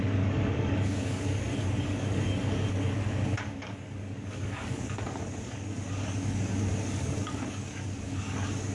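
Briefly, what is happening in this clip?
A metal spoon stirring and scraping rice as it fries in oil in a large metal pan, with repeated light clinks and scrapes over a steady low hum.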